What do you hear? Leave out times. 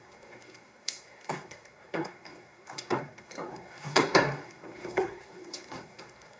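Hands handling headset cables and a small clear plastic bag of parts in a zippered carrying case: irregular rustles, clicks and light knocks.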